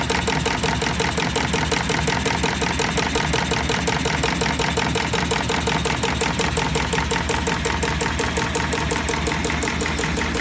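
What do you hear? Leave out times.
Sisma BKF/XL laser bismark chain-making machine running, a rapid, steady mechanical clatter as it forms gold wire into bismark chain.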